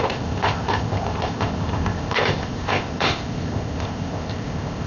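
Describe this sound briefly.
Irregular plastic clicks and knocks as the plastic cover of a pedestal fan's base is handled and pressed back into place, with wires tucked in using a screwdriver.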